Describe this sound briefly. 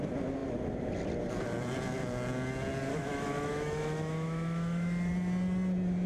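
Racing kart engine at full throttle on track, its pitch climbing on the straights and dropping sharply when lifting for corners, over and over.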